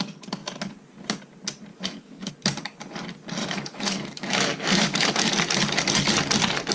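Wooden toy train pushed by hand along wooden railway track: scattered wooden clicks and knocks at first, thickening to a dense, rapid rattle from about four seconds in.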